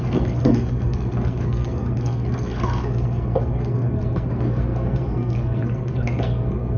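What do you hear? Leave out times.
Wire whisk stirring creamy gravy in a stainless saucepan: soft wet squelching with scattered light clicks of the whisk against the pan, over a steady low hum.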